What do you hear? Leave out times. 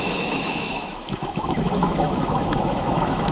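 Underwater sound of scuba breathing through a regulator.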